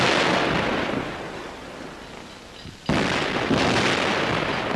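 Explosions at steam locomotives: a loud blast with a sudden start that dies away over a second or two, then a second blast about three seconds later, followed by another under a second after it.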